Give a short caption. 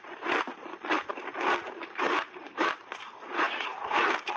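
Refrozen shaved ice being chewed in big bites, picked up close by lapel microphones.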